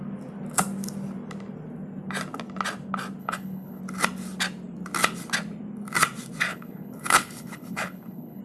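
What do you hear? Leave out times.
A knife cutting through an onion.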